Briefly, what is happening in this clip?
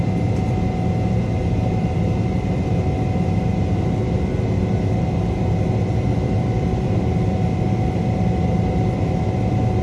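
Cabin noise of a Boeing 777-300ER climbing out after takeoff, heard from a window seat beside its GE90-115B turbofan: a loud, steady low rumble with a steady high whine over it.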